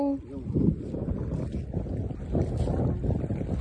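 A loud held vocal note cuts off about half a second in. It is followed by wind buffeting a phone microphone, mixed with uneven rustling and knocks from handling.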